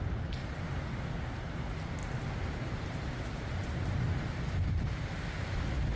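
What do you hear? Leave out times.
Steady rain falling on the town's roofs and streets, a continuous hiss with sharp drips ticking close by now and then. A few low rumbles swell and fade.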